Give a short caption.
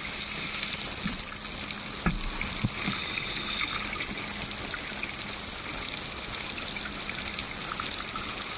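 Underwater sound picked up through a camera housing: a steady wash of water noise, with bursts of bubbling from scuba divers' exhaled air and scattered small clicks.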